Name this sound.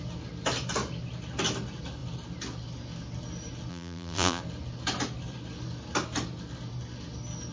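arcade game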